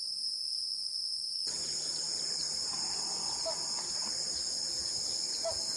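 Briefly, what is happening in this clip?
Forest ambience: a steady high-pitched insect drone.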